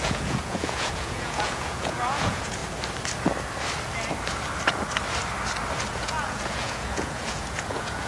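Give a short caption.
Footsteps and a horse's hooves at a walk on soft dirt arena footing: faint, irregular thuds and clicks over a steady outdoor background.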